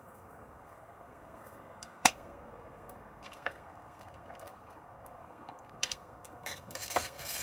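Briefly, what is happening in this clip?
Cooking sounds in short cuts: utensils clinking and scraping against cookware and dishes, with separate sharp knocks.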